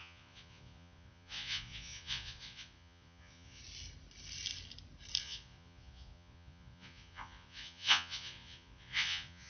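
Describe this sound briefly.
Diamond-painting drills and their plastic containers being handled. First a few light, sparse clicks as drills are pressed onto the canvas with the applicator pen.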